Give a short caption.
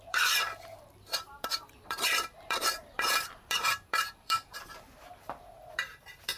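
Metal spatula scraping and knocking against a pan as cooked shrimp paste is pushed out into a bowl.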